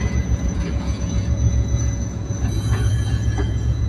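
Freight train of empty cement hopper wagons rolling with a steady low rumble and a thin, steady high wheel squeal, with a couple of short knocks about three seconds in.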